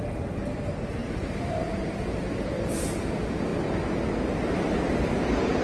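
New York City subway 3 train approaching the station through the tunnel, a steady rumble of wheels on rails that grows louder toward the end. A short hiss of air about two and a half seconds in.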